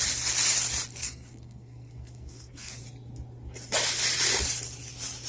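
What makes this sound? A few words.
tissue paper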